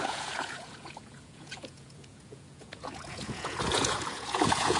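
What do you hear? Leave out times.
A hooked redfish of about 30 inches thrashing and splashing at the surface of shallow water, in bursts.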